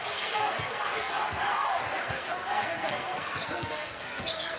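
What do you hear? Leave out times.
Basketball game ambience on a hardwood court: a ball bouncing again and again, with voices and crowd noise around it.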